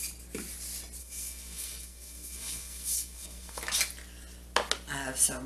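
Rolling pin working over floured pie dough: soft, irregular rubbing and brushing sounds.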